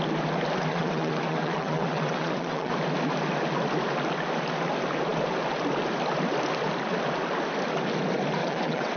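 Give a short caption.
Fast-flowing river current, a steady rushing wash of water.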